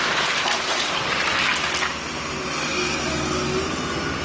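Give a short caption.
Heavy diesel engine of a Caterpillar construction machine running steadily.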